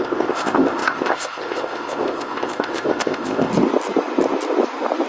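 Small ratchet and socket clicking irregularly as the throttle body's hose clamp screw is loosened, over a steady background hiss.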